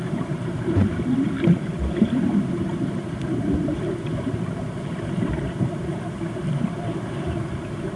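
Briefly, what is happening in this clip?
Pool water heard underwater.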